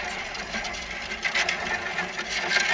Lithuania, Nolenai, the wire in grass
rusty wire hidden in grass. contact microphones recording